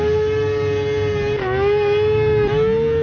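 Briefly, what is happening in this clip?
Two-stroke triple snowmobile engine held at high revs, a steady high-pitched wail.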